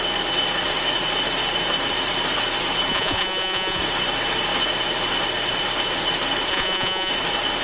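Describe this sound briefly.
Metal lathe boring a bore with a shop-made boring bar taking a 0.040-inch-deep cut: a steady cutting hiss with a constant high tone over the machine's running noise.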